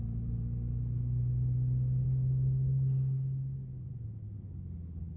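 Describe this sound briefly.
Hyundai Genesis Coupe's engine heard from inside the cabin under acceleration.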